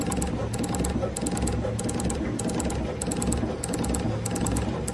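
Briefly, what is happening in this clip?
Automatic PVC label dispensing machine running.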